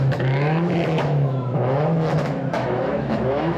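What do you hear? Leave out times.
A performance car's engine revving, its pitch swinging up and down again and again as the throttle is blipped, with a few sharp cracks along the way.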